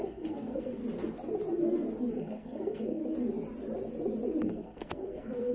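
Domestic pigeons cooing, a low warbling that runs on with hardly a pause, with a sharp click about five seconds in.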